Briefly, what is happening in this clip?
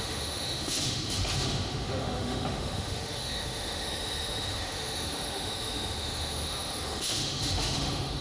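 Spiral paper tube machine running, a steady mechanical hum with a thin whine from the winding belt and drive.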